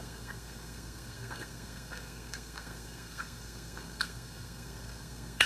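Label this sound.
clicks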